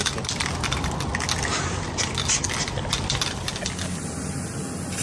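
Aerosol spray-paint can shaken hard, the mixing ball rattling inside in quick, irregular clicks as the paint is mixed before spraying; the rattling stops about four seconds in.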